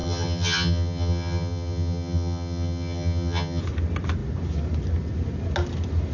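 A few small, sharp clicks and taps from handling medical supplies on a table: steel forceps being picked up, a cap screwed onto a small plastic bottle, and the bottle set down. The first click is the loudest. A low steady hum runs underneath.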